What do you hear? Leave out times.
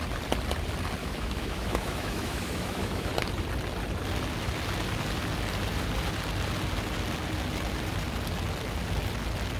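Steady rain falling, a dense hiss full of small drop ticks over a low rumble.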